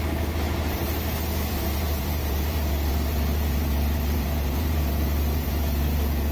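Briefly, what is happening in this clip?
Large sawmill band saw running with a steady low motor hum.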